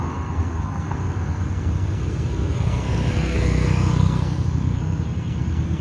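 A car passing on the road close by: its tyre and engine noise swells to a peak about four seconds in, then falls away over a steady traffic rumble.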